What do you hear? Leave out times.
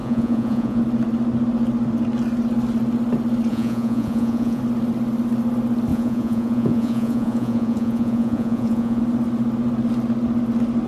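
A steady low electrical hum from a kitchen appliance, unchanging throughout. A few faint soft scrapes and taps of a silicone spatula against the non-stick skillet sit on top of it.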